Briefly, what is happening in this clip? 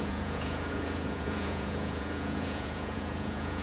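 A carpet-cleaning extraction machine runs with a steady drone. Irregular hissing surges come from the upholstery tool spraying and sucking as the chair seats are cleaned.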